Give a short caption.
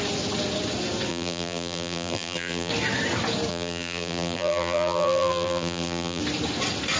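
Oil sizzling in a wok on a gas stove, a steady hiss, with metal cooking utensils clicking and scraping against the pans a few times.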